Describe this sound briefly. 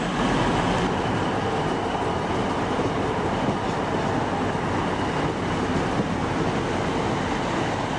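Two coupled Siemens Class 185 Desiro diesel multiple units running slowly past, a steady rumble of engines and wheels on rail.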